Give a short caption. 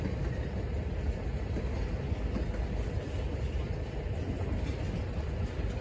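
Freight cars rolling slowly past in a steady rumble of steel wheels on the rails.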